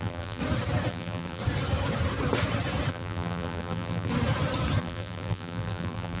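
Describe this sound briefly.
A steady, high-pitched drone of insects in the undergrowth, holding one even tone throughout.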